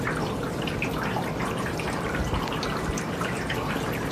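Rainwater dripping and trickling from a house gutter: many small, irregular drips over a steady low background.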